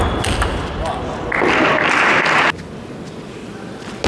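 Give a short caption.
Table tennis ball clicking sharply off rackets and table during rallies.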